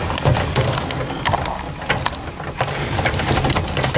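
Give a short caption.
Irregular light clicks and rustles of handling as the cables inside an open PC case are moved about, over a faint low steady hum.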